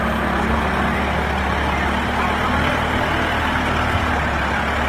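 Farm tractor engine running steadily at low revs as it slowly moves a hay wagon.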